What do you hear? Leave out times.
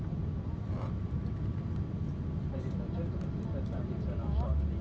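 Steady in-flight cabin noise of a Boeing 787-8 heard from a window seat over the wing: a deep, even roar of the jet engines and airflow, with a few faint steady tones over it.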